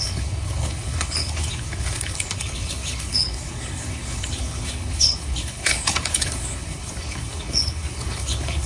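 Gloved hands crumbling wet potting soil off a cactus root ball: soft rustling and faint crackles, with one sharp click about five and a half seconds in. A small bird chirps in short high notes about once a second, over a steady low rumble.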